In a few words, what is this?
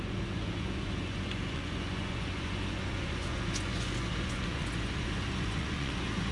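truck engine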